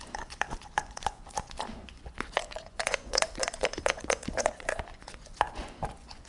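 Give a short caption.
Labrador retriever chewing and licking raw duck, close to the microphone: wet mouth sounds and sharp crunching bites in bursts.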